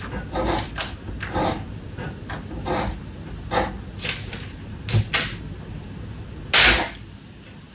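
Pastel pencil scratching across pastel paper in short, firm strokes, roughly one a second. About six and a half seconds in there is a single sharp tap, the loudest sound.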